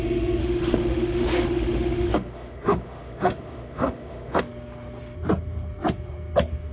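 A steady low hum that cuts off abruptly a little over two seconds in. Then shears cutting upholstery fabric on a table: seven sharp snips, about two a second.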